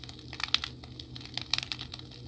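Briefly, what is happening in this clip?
Fireplace crackling.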